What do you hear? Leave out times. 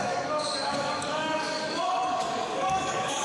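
A basketball being dribbled on a wooden sports-hall floor during play, with trainers squeaking on the court and players' voices calling out.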